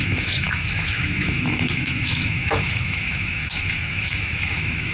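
Clear slime being squished and poked by hand: faint, scattered sticky clicks and pops, with two sharper clicks in the middle, the second the loudest.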